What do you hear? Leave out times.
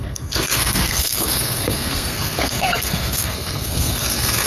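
Toy Manchester Terriers vocalizing while they play, with the hiss of water spraying from a garden hose.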